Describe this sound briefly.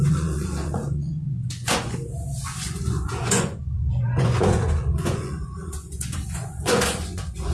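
A kitten hissing at a cornered mouse in about five short, sharp bursts, over a low steady hum.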